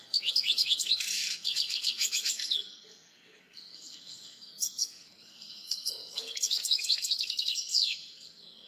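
European goldfinch singing: two long phrases of rapid, repeated trilled notes, one starting about half a second in and another about six seconds in, with quieter chattering between them.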